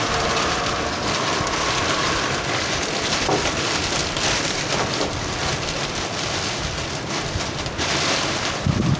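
Clear plastic sheeting rustling and crinkling as it is lifted and bunched up off a planter, over a steady background hiss. It crackles louder about four and a half seconds in and again near the end, with a soft knock about three and a half seconds in and another near the end.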